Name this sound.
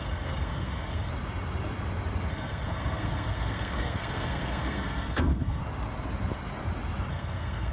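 car hood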